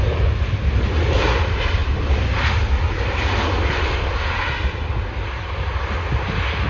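Jet engines of a Boeing 737 airliner running as it rolls along the runway: a steady rushing jet noise over a deep rumble.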